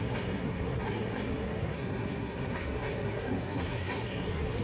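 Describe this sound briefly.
Indian Railways passenger coaches running past on the track, a steady rail rumble with wheels clattering over the rail joints.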